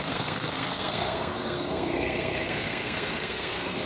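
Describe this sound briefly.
Diesel walk-behind concrete saw (MCD-216V) running steadily, its blade cutting a wet concrete slab: a continuous engine drone mixed with the grinding of the blade in the concrete.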